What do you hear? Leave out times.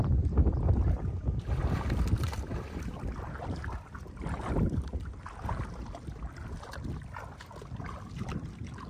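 Wind buffeting the microphone: a loud, low rumbling noise that swells and eases, with scattered small knocks and rustles.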